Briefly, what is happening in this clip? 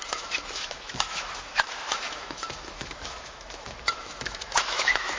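Badminton rackets striking a shuttlecock in a fast doubles rally, sharp hits at an uneven pace, with short shoe squeaks on the court and arena crowd noise underneath.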